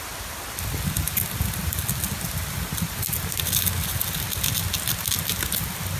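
Small campfire of twigs and sticks crackling, with irregular sharp pops over a low rumble, starting about half a second in.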